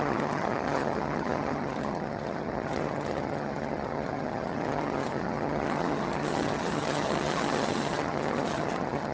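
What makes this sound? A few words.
RC plane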